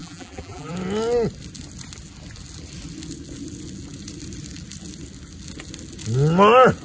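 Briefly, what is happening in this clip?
A man chewing a mouthful of steak lets out closed-mouth 'mmm' moans of relish that rise in pitch. There are two of them.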